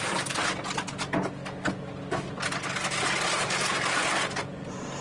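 Plastic anti-static bag crinkling and rustling as a graphics card wrapped in it is lifted out of foam packing and handled, with dense crackling for about four and a half seconds before it dies down.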